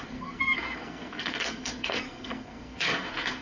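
A scatter of light clicks and taps as pet treats are handed out, with a brief high chirp from an animal about three-quarters of a second in and a sharper tap near the three-second mark.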